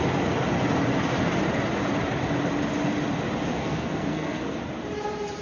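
CC 206 diesel-electric locomotive running light past the platform on a shunting move, its engine running with wheels rumbling on the track. The sound changes and drops a little about four and a half seconds in.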